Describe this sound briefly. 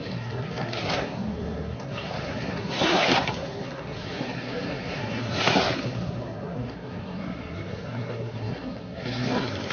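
Jet ski engine running at speed out on the water.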